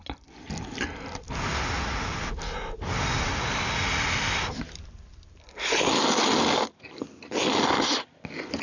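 Cup ramen noodles (Omori kimchi-jjigae ramen) slurped loudly twice, about five and a half and seven and a half seconds in. Before that comes a softer steady rushing sound while the noodles are held up on chopsticks.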